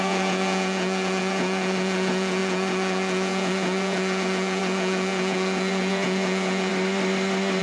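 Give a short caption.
Electric blender grinding a thick spice paste in its small glass grinder jar, the motor running steadily.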